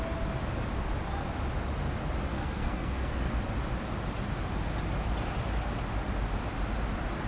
one minute for this corner: Ulica heroja Šlandra 10
Maribor, Slovenia, 22 August 2012, 22:52